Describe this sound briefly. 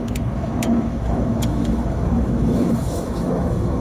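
Torque wrench ratcheting while an injector is tightened toward 30 lb-ft: scattered metallic clicks.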